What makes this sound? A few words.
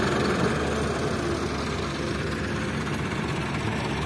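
tractor engine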